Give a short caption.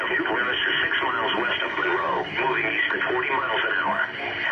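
A voice reading an Emergency Alert System severe thunderstorm warning without a break, in a thin, narrow radio-like sound, played back through a computer's speakers.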